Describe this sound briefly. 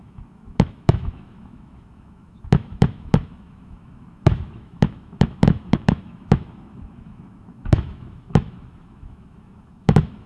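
Aerial firework shells bursting: a string of sharp booms at irregular intervals, often two or three in quick succession, each with a short echoing tail.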